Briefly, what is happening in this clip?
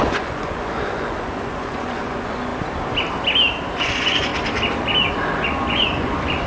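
A football kicked on a garden lawn.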